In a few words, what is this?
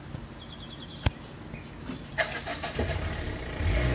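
car engine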